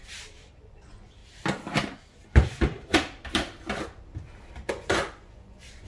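Kitchen items being handled: about ten short clattering knocks of hard objects, close together between one and a half and five seconds in, with one softer knock earlier.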